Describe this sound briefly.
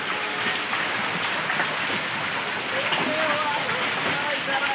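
Heavy rain and hail falling on a wet street: a dense steady hiss of rain flecked with many small sharp hail impacts.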